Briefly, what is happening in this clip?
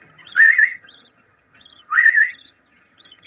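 Budgerigars calling in a nest box with young chicks: a few short chirps and clicks, soft chirping.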